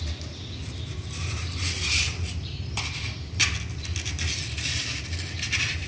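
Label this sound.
rooster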